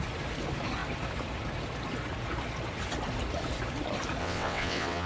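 Hands sloshing and dabbling in shallow pond water, with small splashes that come more often in the last couple of seconds, over a steady low background noise.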